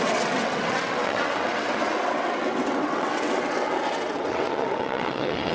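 Eurofighter Typhoon's twin EJ200 jet engines running loud during a display flypast: a broad, steady rushing noise whose sharp upper hiss thins out about four seconds in.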